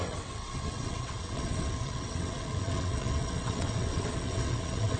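Gas water heater's main burner running after lighting, a steady low rumble of the flame, with one small click just after the start.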